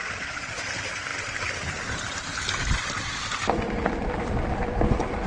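A steady rushing hiss, then about two-thirds of the way in an abrupt change to an electric mountain bike being ridden on a dirt trail: a steady motor whine over tyre rumble, with clicks and rattles from the bike.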